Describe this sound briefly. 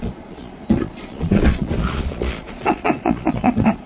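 Siberian kittens playing rough on a carpeted floor: irregular thumps, taps and scuffles as they pounce, tumble and knock into a pair of boots.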